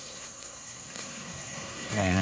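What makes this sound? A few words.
elephant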